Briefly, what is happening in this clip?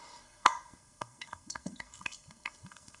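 Soda being poured from a glass bottle into plastic cups.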